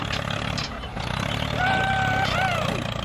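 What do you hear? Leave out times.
Engine running steadily with a low, even rumble.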